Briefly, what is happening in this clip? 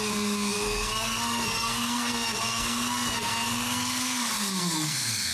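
Small electric motor of a bench bead-drilling machine running with a steady hum, its pitch dipping slightly as the bit bores into a wooden ball.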